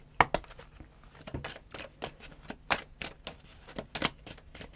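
A deck of cards being shuffled and handled by hand: a string of irregular, sharp card clicks.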